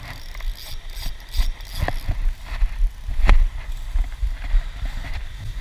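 Low, uneven rumble of wind buffeting a handheld camera's microphone, with knocks and rustles from the camera being handled while walking over grass; the two sharpest knocks come about two and three and a half seconds in.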